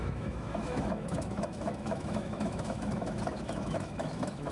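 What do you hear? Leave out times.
Truck engine running steadily with a heavy, even rumble.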